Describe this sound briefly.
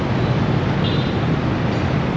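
Steady rumble of a Yamaha Aerox 155 scooter's engine and road noise at crawling speed in heavy traffic, heard close up from the rider's camera, mixed with the noise of the surrounding traffic.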